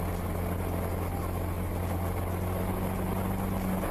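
Steady low engine drone and road noise heard inside a vehicle's cab while driving on a snowy road, the pitch rising slightly near the end.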